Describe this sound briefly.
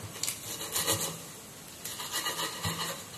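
Intermittent scrubbing and scraping as a tiny SMD diode held in tweezers is brushed on a rubber work mat, with a few sharp clicks of the tweezers.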